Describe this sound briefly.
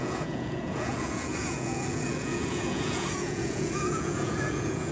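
Radio-controlled scale Land Rover Defender crawler driving slowly through loose gravel, its small electric motor and gears whining steadily and its tyres crunching on the stones.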